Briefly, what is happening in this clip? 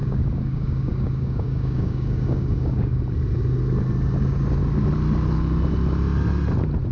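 An engine running steadily, with wind noise on the microphone.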